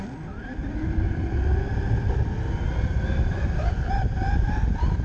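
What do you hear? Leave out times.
Electric motor and gears of an RC truck on a G6-01 chassis whining as it drives, heard from a camera mounted on the truck itself over heavy rumble from the tyres and chassis.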